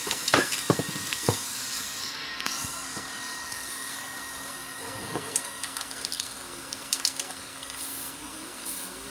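Aerosol spray-paint cans knocking and clinking as they are handled on the table, followed near the end by short hisses of a can spraying paint, about one burst a second.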